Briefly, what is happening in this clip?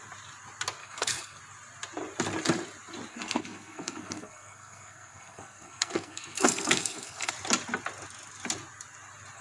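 Irregular plastic clicks, taps and rustling from hands handling wires and pressing them into the push-in spring terminal blocks of an air cooler's circuit board. The clicks come in several short clusters with pauses between them.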